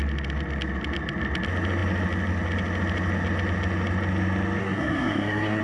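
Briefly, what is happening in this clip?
Motorcycle engine running at road speed, heard from the bike itself, with wind and road noise.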